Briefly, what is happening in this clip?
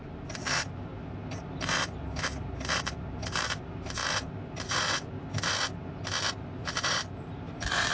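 MIG welder stitch-welding a steel car sill panel.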